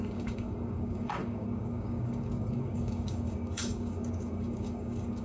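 Metal kitchen tongs clicking twice, about a second in and again near four seconds, as they lift and lay pickled onions and carrots over fried fish in a glass dish. A faint steady low hum underneath.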